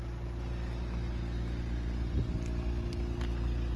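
Car engine idling steadily, a constant low hum, with a few faint clicks in the second half.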